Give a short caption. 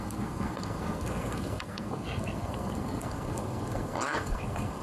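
Domestic ducks quacking: about a dozen short, sharp quacks, often in twos and threes.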